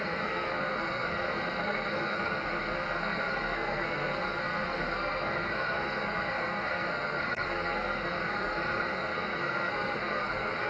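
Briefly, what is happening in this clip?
Clothes dryer running: a steady whirring machine noise with a hum and a low rumble that swells and fades.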